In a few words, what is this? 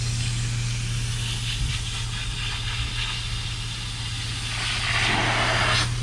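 upholstery extractor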